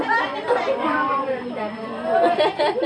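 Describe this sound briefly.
Overlapping chatter of several women talking at once.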